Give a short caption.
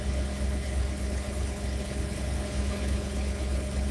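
1991 Ford E350 van's engine idling steadily, heard from underneath the van.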